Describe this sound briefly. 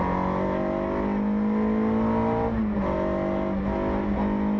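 Volkswagen Golf Mk1 GTI rally car's four-cylinder engine, heard from inside the cabin, running hard at high revs.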